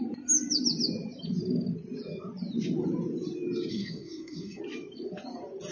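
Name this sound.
songbird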